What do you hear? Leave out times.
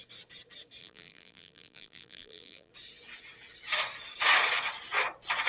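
Aerosol spray can spraying.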